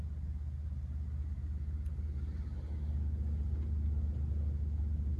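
A domestic cat purring steadily, a low, fast-pulsing rumble that grows louder about two and a half seconds in.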